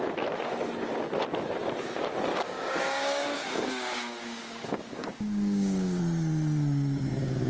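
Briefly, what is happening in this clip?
Racing superbike engine at full race pace. The pitch falls as it slows for bends and climbs as it accelerates out, again and again. The sound breaks off and jumps several times.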